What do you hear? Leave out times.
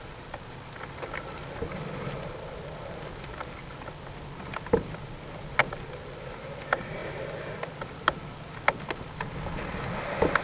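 Steady rushing and rustling on the microphone of a camera riding a balloon's flight string in ascent, with sharp clicks and knocks from the swinging payload scattered throughout, a few of them loud.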